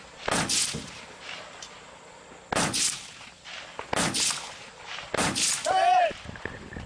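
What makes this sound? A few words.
rifle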